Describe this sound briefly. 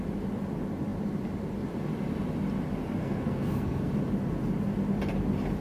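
A car driving slowly, with steady engine hum and road noise.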